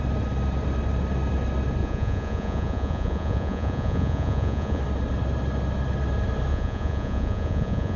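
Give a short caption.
Helicopter running on the pad with its rotor turning, heard from inside the cabin. A steady deep rumble with a constant high whine over it, unchanging throughout.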